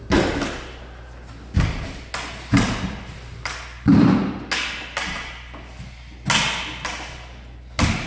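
Lightsaber blades knocking against each other in sparring: about ten sharp, uneven clacks with a short echo after each, the loudest about four seconds in.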